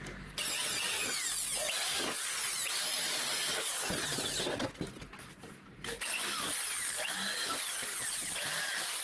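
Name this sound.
electric drill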